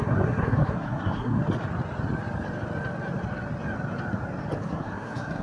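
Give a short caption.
Motorcycle engine running steadily while riding along a rough dirt track, its pitch rising and falling with the throttle.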